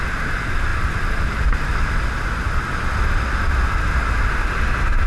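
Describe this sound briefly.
Wind buffeting the microphone of a camera moving along a city street, over a steady hiss of road noise.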